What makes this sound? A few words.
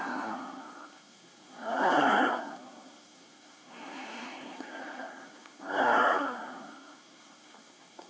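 breathing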